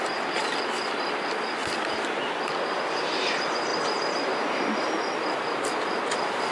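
Outdoor ambience: a steady rushing noise with a thin, high, pulsing insect trill held over it, and a single sharp click about two and a half seconds in.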